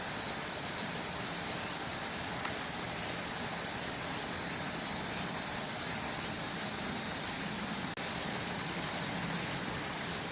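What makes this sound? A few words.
insects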